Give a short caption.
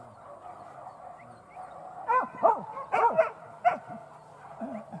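A pack of boar-hunting dogs barking and yelping without pause.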